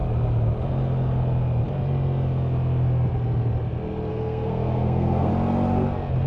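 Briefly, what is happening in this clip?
Triumph Tiger 1200's three-cylinder engine and exhaust pulling hard through the gears.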